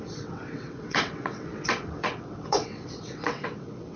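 Sharp small plastic clicks and taps, about eight in an irregular run, from a plastic comb and doll being handled while the doll's hair is combed and styled.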